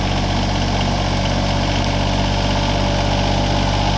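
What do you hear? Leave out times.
Compact tractor engine running steadily while its front-end loader scoops and carries sawdust.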